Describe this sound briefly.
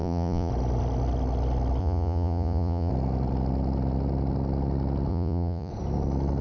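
M35 Reo deuce-and-a-half army truck under way, its engine running loud and steady.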